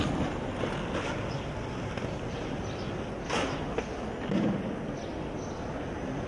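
Aggressive inline skate wheels rolling over stone paving, with two sharp clacks about a second apart past the middle, the second the loudest, as the skates hit the ground.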